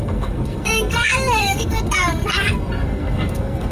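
Steady low drone of an airliner's passenger cabin, with a young child's high-pitched voice rising and falling twice, about a second in and again about two seconds in.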